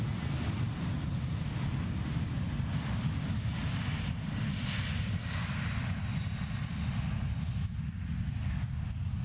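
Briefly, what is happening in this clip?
Boeing 737 jet airliner's engines at takeoff power during the takeoff roll and lift-off.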